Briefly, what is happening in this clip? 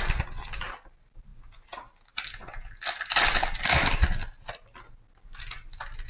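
Foil trading-card pack wrappers being torn open and crinkled, in four or five crackling bursts with short quiet gaps between.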